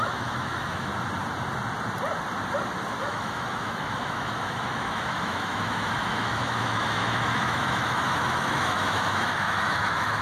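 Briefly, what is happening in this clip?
Road traffic on a busy multi-lane street.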